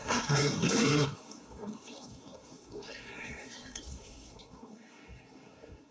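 A man chewing a mouthful of toasted sticky-rice patty with his mouth closed: soft, wet chewing clicks about two a second, growing fainter. A brief louder voiced sound comes about half a second in.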